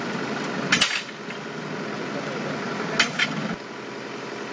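A drill rig's engine running steadily while a standard penetration test drop hammer strikes the drill rods with a sharp, ringing metallic clang, twice, about two and a half seconds apart. The second blow sounds doubled. The engine's low hum drops in level shortly after it.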